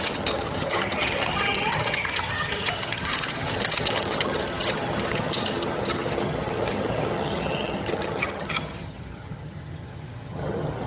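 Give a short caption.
Small zip-lock plastic bag of Hall-sensor ICs handled between the fingers.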